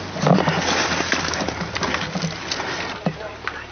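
Branches and brush rustling and footfalls of a person pushing through pine undergrowth, with scattered small snaps and clicks. A short murmur of voice comes about half a second in.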